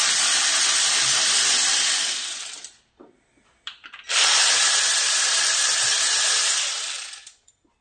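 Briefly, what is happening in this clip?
Cordless electric ratchet spinning engine bolts loose.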